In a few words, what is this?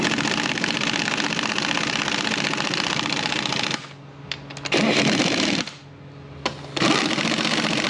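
air wrench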